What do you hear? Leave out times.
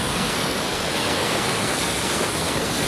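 Baltic Sea surf washing onto a sandy beach, a steady hiss of breaking waves.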